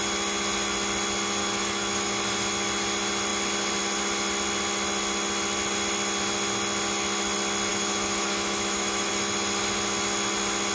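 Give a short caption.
A pressure washer sprays at concrete.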